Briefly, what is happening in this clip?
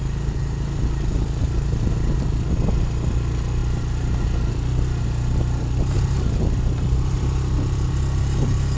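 ATV engine running as the quad rides along a rutted dirt track, with rattling and knocks as it goes over bumps.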